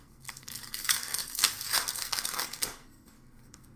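Wrapper of a 2020-21 Upper Deck Series 1 hockey card pack crinkling and tearing as it is ripped open by hand, a run of crackles that peaks in the middle and eases off near the end.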